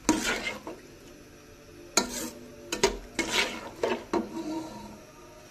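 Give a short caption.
A steel spoon scraping and knocking against a nonstick pan as sliced onions are stirred in oil.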